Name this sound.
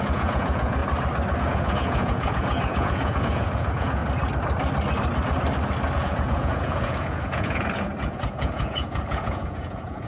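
truck engine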